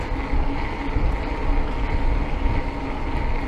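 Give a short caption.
Electric bike's assist motor whining steadily under load on an uphill climb, its pitch drifting slightly, over low wind rumble on the microphone. A few light clicks and rattles.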